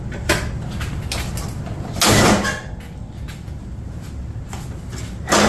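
Jeep Cherokee hood being shut: one loud slam about two seconds in, then a second, shorter knock just before the end.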